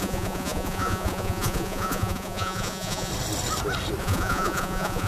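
Short animal calls repeating about once or twice a second over a steady outdoor rumble.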